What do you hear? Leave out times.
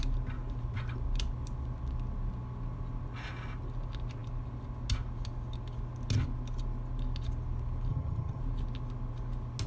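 Irregular sharp clicks and a brief scrape of a small tool prying at the button-cell batteries in a plastic keychain flashlight's battery holder, with the attached keys clinking now and then.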